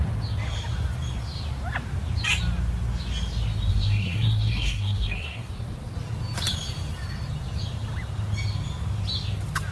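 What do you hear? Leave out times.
Northern bobwhite quail calling very softly with short low notes, among scattered higher chirps and the light ticking and rustling of birds moving through dry twigs and leaves.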